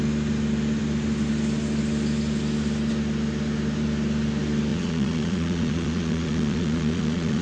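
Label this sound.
hum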